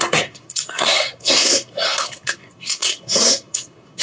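Several short breathy puffs, each under half a second, with small sharp plastic clicks between them as a mobile phone is handled and its battery taken out.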